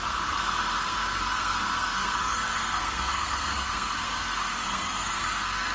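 Handheld heat gun blowing hot air steadily, a rushing hiss with a constant high whine, warming vinyl helmet stripe decals to keep them pliable.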